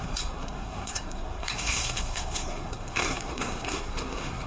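Crisp puff-pastry stick (a long Nunettine) being bitten and chewed close to the microphone: faint flaky crunches and crackles with a few sharp clicks.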